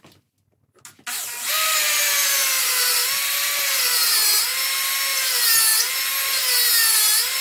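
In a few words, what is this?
cordless drill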